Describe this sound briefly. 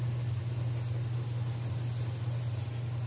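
A steady low hum, even in pitch and level, with a faint hiss behind it.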